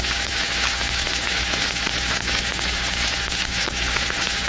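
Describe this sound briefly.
Old film optical soundtrack running over blank leader: a faint steady hiss with scattered clicks and crackles and a low hum.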